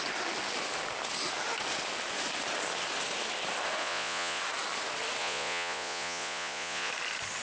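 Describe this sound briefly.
Bicycles riding over packed snow: a steady crunching hiss of tyres on snow mixed with wind.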